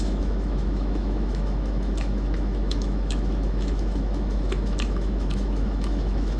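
A person chewing a mouthful of softened Oreo ice cream, heard as scattered soft mouth clicks over a steady low hum.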